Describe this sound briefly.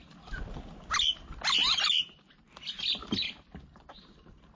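Birds calling and squawking.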